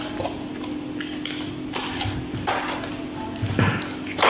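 Scattered light clicks and rustles of hands hulling strawberries, plucking off the green tops and handling the clear plastic clamshell punnets, with a sharper click near the end. A faint steady hum runs underneath.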